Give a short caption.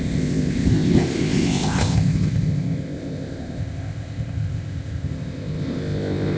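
Road traffic: motor vehicles passing close by one after another, engine pitch rising and falling as each goes past.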